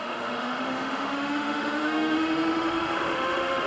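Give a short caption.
Sur-Ron electric dirt bike pulling away from a stop.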